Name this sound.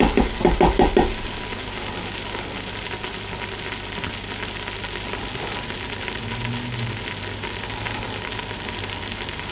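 whisk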